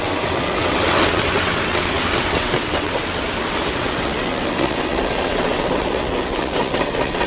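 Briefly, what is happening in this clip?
Freight cars of a mixed train (hoppers, tank cars and boxcars) rolling past at speed: a steady rumble with the rhythmic clickety-clack of steel wheels over rail joints.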